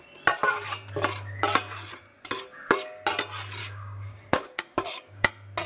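Metal spoon scraping and clinking against a stainless steel pan and the rim of a stainless pressure cooker pot as thick chili paste is scooped out, in an irregular run of quick knocks and scrapes.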